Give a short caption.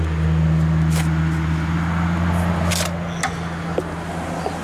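A steady low mechanical hum.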